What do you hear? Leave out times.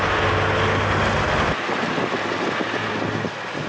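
Freightliner Coronado's Caterpillar diesel engine running steadily, loud and low with a faint whine, while its tipper trailer stands raised to dump sand.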